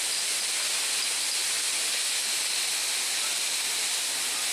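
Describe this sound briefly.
Steady, even rush of flowing stream water.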